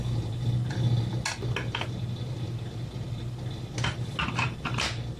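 Steel spoon knocking and scraping against an enamel bowl and a plastic chopper bowl as wet spinach is scooped across, then a run of sharp plastic clicks near the end as the chopper's lid and motor unit are fitted on, over a steady low hum.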